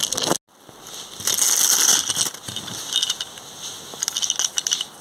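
Clear plastic wrapping crinkling in hand as a small toy train is unwrapped. It comes in bursts, loudest around one and a half seconds in, then dies down to a few faint rustles and clicks.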